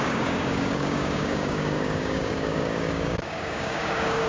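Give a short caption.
Heavy diesel trucks passing on a highway: steady engine drone with tyre and road noise.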